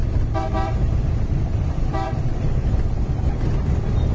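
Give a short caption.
Inside a Higer B80KL city bus under way: a steady low drone of the bus's engine and road noise.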